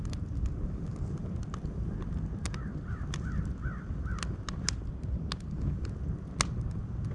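Wood campfire burning in an open steel fire pit, snapping and popping with sharp irregular crackles over a low steady rumble, one loud pop a little past halfway. Around the middle a bird calls about five times in a quick run.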